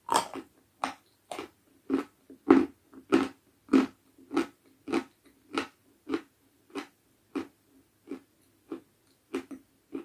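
A person biting into a hard white chalk-like block and chewing it with loud crunches: one bite right at the start, then a steady run of crunchy chews, about three every two seconds, loudest in the first half and fading toward the end.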